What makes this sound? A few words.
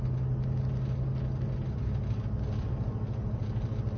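pickup truck engine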